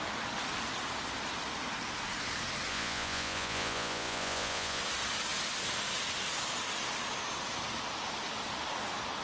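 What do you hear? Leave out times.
Road traffic passing on a wet road.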